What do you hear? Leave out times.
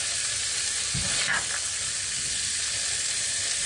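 A spoon scraping cooked beans and potato out of a frying pan into a serving dish, over a faint steady hiss.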